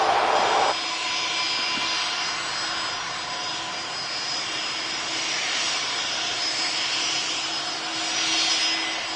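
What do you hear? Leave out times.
Turbofan engines of taxiing jet airliners whining steadily.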